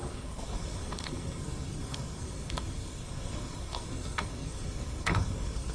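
Computer keyboard keys pressed one at a time: about eight separate clicks at irregular intervals, the loudest a quick pair about four and a half seconds in, as text is deleted from a command line.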